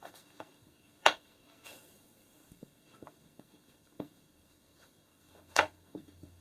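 A few scattered sharp taps and knocks as clay-working tools and a small clay slab are handled on a worktable, two of them clearly louder than the rest.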